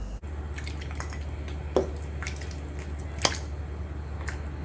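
A ladle scooping Vietnamese chicken curry from a stainless pot and pouring it into a bowl: faint drips and small splashes of broth, with two louder drops about one and a half and three seconds in. A low steady hum sits underneath.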